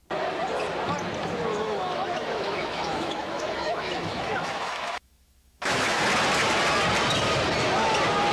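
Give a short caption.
Basketball game sound from an arena.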